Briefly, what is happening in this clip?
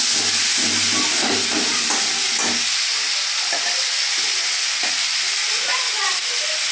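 Potatoes in spiced masala sizzling in a metal kadai while a flat metal spatula stirs and scrapes them against the pan.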